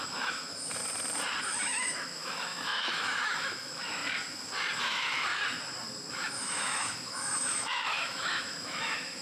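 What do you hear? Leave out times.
A flock of macaws at a clay lick calling.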